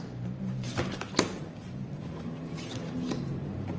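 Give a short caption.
Baralho cigano (Lenormand) cards being handled and laid out on a table.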